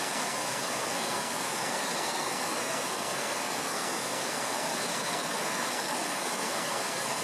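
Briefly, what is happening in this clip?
Water pouring over a weir: a steady, even rush.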